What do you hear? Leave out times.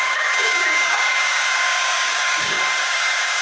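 Hair dryer running steadily, an airy hiss with a constant high whine.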